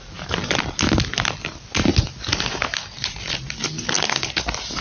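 A sheet of paper rustling and crinkling as it is folded and creased by hand, in scattered soft crackles.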